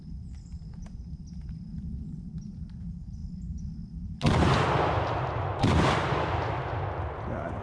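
Two gunshots from a hunting gun about a second and a half apart, each ringing out in a long echo that fades over a few seconds.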